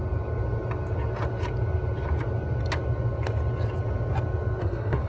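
Small plastic clicks and taps as a smart card is slid into an Emerson Unidrive drive and its keypad is clipped back on, one click a little louder about three seconds in, over a steady low hum.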